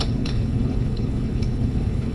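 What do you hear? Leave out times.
Scattered light metallic clicks and ticks of a combination wrench and Allen key on the poly locks of a small-block Ford's roller rockers, as each poly lock is locked down after one turn of hydraulic-lifter preload. A steady low hum sits underneath.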